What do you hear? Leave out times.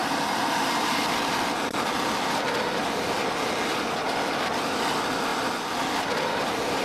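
A few quick strokes of abrasive paper on the steel blade.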